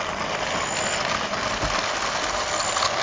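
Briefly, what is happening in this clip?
Garden-railway model Ruston Hornsby locomotive running along its track with a train of skip wagons, its running noise growing louder as it approaches.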